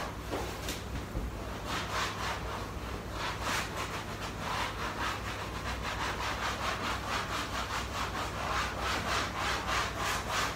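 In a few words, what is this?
rubbing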